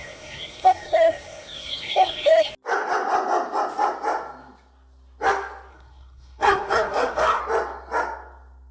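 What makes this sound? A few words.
owl, dog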